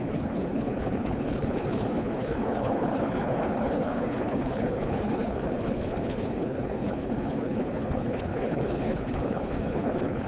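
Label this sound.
car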